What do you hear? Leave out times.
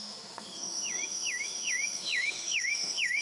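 Pale-breasted thrush singing.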